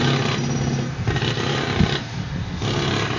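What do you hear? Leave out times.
Pneumatic hammers working at a sandstone rock face, breaking off rock, hammering steadily over a constant machine hum.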